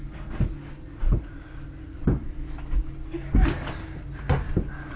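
Irregular thumps and knocks of indoor mini-basketball play: feet on the floor, bodies bumping and a small ball being handled and bounced, the loudest knocks about three and four seconds in. A steady low hum runs underneath.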